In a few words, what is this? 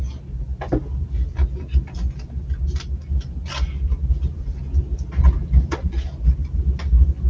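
clicks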